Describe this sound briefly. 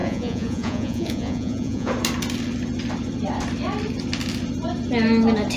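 Small plastic building bricks clicking and rattling as they are sorted and pressed together by hand, in a few sharp ticks over a steady low hum.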